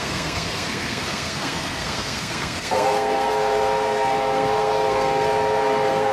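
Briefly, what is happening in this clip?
NSW 38 class steam locomotive running, a steady noisy rush of exhaust and wheels.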